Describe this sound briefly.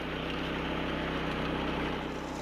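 Small engine of a walk-behind wing mower running steadily at working speed.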